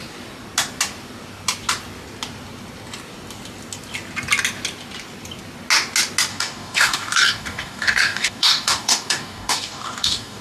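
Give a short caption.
Eggs cracked into a glass mixing bowl: scattered sharp taps and cracks of shell, some in quick clusters.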